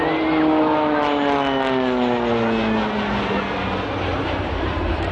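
Embraer T-27 Tucano turboprop flying past, its propeller note falling steadily in pitch over about four seconds as it passes.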